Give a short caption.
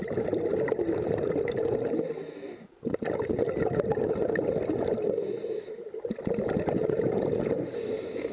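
Scuba regulator breathing heard underwater through a camera's waterproof housing: a short high hiss of inhaling.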